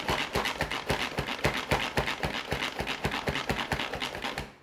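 Pull-cord manual food processor chopping onion: the cord pulled again and again, making a fast, even run of clicks as the blades spin. It stops a little before the end.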